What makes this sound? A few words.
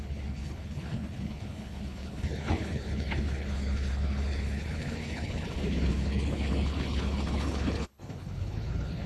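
engine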